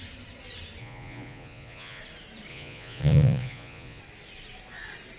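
Outdoor background with birds chirping. A brief low sound, like a voice, is heard about three and a half seconds in.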